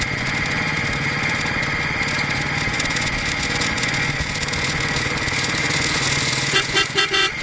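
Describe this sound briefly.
Royal Enfield motorcycle engine running steadily under way, with road and wind noise.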